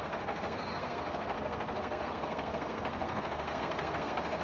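Steady background rumble of idling vehicles, with no distinct events.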